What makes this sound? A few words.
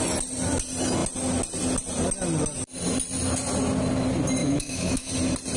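knife chopping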